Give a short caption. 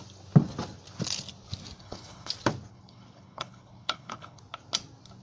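Scattered clicks, taps and rattles of hands working the controls of a 1977 Suzuki DT9.9 outboard motor, twisting the tiller throttle grip and handling parts around the carburettor.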